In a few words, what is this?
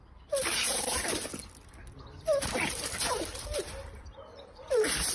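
dog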